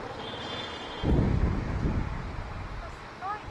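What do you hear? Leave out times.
Busy bus-stand traffic: buses and other vehicles running close by, with horns tooting in short tones and voices in the background.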